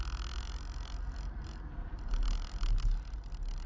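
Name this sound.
car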